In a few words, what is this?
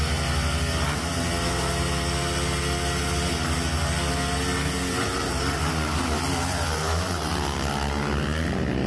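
dirt bike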